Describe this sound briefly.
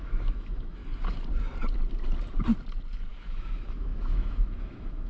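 Wind buffeting the action camera's microphone over choppy sea water sloshing around a stand-up paddleboard.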